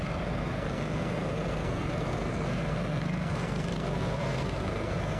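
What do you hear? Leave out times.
Go-kart engines running loud and steady, heard from on board a kart close to its own engine.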